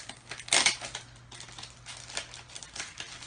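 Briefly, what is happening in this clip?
Packaging crinkling and tearing as a small package is opened by hand: a string of short rustles.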